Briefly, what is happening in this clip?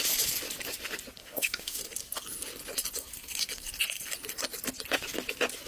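Close-up eating sounds: a person chewing and biting food, with many short, crisp crunches following one another.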